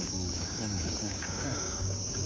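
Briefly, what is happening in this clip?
Steady high-pitched chorus of insects trilling without a break, with faint talk in the background.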